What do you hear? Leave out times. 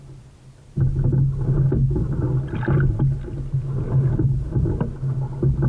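Single racing scull under way, recorded from its deck: repeated sharp knocks of the oars and rigging with each stroke over water running along the hull, under a steady low hum.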